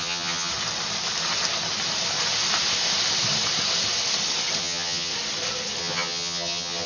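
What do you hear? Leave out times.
Puris deep-frying in hot oil in a kadai.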